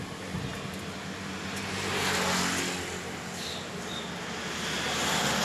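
Road traffic close by: vehicles driving past with a swell of tyre and engine noise about two and a half seconds in and again near the end, when a box truck goes by close. An engine runs steadily underneath.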